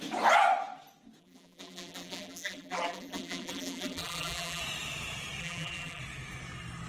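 A corgi barking twice, about half a second in and again near two and a half seconds in. Then a steady low hum with a faint whine slowly falling in pitch.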